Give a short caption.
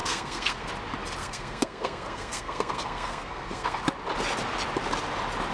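Tennis rackets striking the ball and the ball bouncing on the court during a rally.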